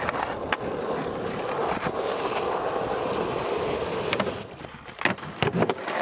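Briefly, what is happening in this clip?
Skateboard wheels rolling loud and gritty over rough, cracked concrete, broken by sharp clacks of boards popping and landing flip tricks.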